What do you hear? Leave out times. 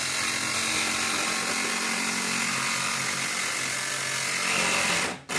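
Jigsaw running steadily as it cuts through a car's sheet-metal roof to open a hole for a sunroof.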